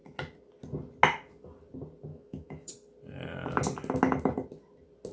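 Metal measuring cup scooping flour from a glass jar: light clicks and taps of metal on glass, with a denser scraping rustle through the flour from about three and a half seconds in.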